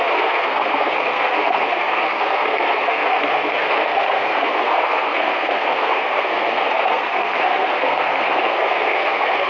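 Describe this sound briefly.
Small rocky woodland stream running over stones in little cascades, with a steady gurgling rush of water.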